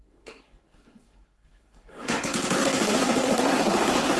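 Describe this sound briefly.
Makita HM1812 electric demolition hammer breaking up a rock floor with its chisel.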